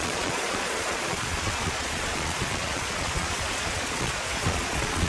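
Steady rush of a mountain stream cascading over rocks.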